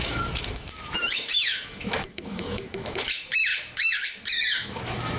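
A squeaky ball chewed in a dog's mouth, giving a few groups of short, high squeaks, the loudest about one and a half seconds in and again about three and a half to four and a half seconds in.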